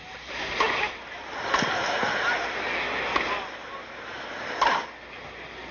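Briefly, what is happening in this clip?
Crowd in the stands murmuring and chattering.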